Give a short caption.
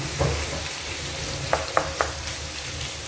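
Diced chicken and onions sizzling faintly in oil in a non-stick frying pan.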